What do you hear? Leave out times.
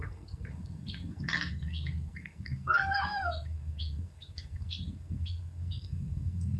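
Cats crunching dry kibble, a scatter of short clicks, with small birds chirping in the background.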